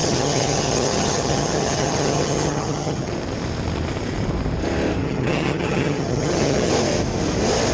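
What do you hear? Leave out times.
Crate Late Model dirt race car's V8 engine at racing speed, heard from inside the cockpit.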